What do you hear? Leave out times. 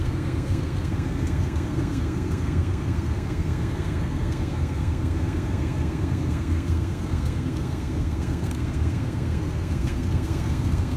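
Cabin sound of a Boeing 777-300ER's GE90-115B engines at takeoff thrust during the takeoff roll.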